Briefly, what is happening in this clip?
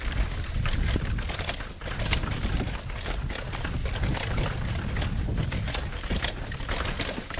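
Wind buffeting an action camera's microphone while a mountain bike rattles and knocks over rough stone steps.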